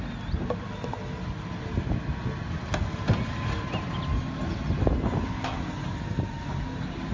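Large forklift's engine running as it drives a load into a shipping container, with a faint steady whine and a few sharp knocks.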